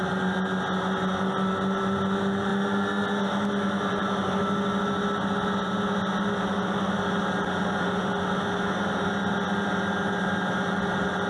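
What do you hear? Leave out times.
Snowmobile engine running at a steady, even pitch while riding along a trail, heard from the rider's seat, with a rushing noise underneath.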